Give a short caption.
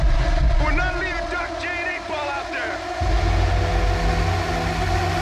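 Dense war-film soundtrack mix.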